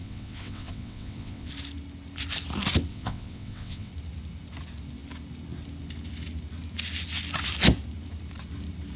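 Large Pokémon trading cards being handled over bubble wrap: faint rustling and crinkling. There are two louder scraping bursts, each ending in a sharp tap, about two and a half seconds in and again about seven and a half seconds in.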